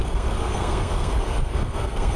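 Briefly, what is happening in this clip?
Boat diesel engine running steadily at close range.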